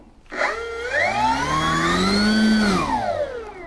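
Electric motor and propeller of an FMS PA-18 Super Cub RC model run up on the throttle: a whine that starts about half a second in, rises in pitch to its loudest near three seconds, then winds down as the throttle is pulled back.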